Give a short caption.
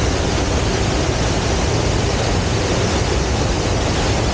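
Dry Falls, a waterfall on the Cullasaja River, pouring down a few metres away: a steady, unbroken rushing roar of falling water.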